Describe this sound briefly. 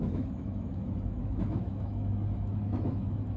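Electric train running along the track, heard from the driver's cab: a steady low rumble with wheels clicking over rail joints.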